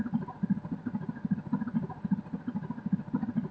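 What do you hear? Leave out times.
MRRC helicopter sound module playing a UH-1 Huey sample through a small speaker: a fast rhythmic rotor chop over a steady turbine whine.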